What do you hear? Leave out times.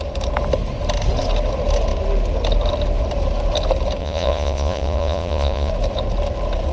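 A bicycle rattling and rumbling as it rolls over stone-mosaic cobble pavement, with frequent irregular sharp clicks from the frame and the camera mount, over a steady low city rumble.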